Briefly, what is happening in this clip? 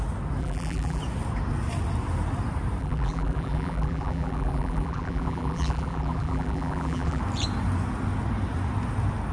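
Outdoor urban park ambience: a steady low rumble and hiss, with a few brief high chirps scattered through.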